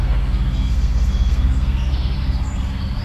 Geinegge, Hamm, Germany - borderline mix at the Geinegge
i’m sitting on a bench right at a local stream know as “Geinegge”; it’s a small strip of land along the stream, in parts even like a valley, re-invented as a kind of nature reserve… immediately behind me begins a seizable industrial area… listening to the seasonal mix the borderline creates...
8 May 2015, 14:55